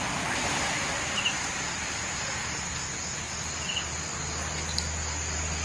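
Crickets chirping: a steady high-pitched trill over a faint low rumble.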